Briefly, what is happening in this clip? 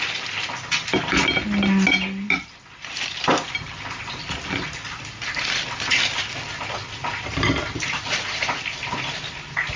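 Irregular clinks and clatter of a metal wire fry basket as fried potato chips are shaken out onto a plate, with a few louder knocks along the way.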